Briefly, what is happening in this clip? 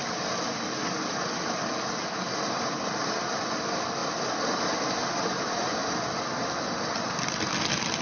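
Bare Knuckle Fighting fountain firework burning.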